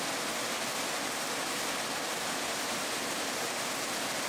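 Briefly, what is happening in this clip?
Floodwater rushing and churning down a flooded street in a steady, loud torrent.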